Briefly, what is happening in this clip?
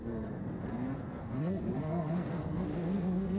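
Dirt bike engine under riding load.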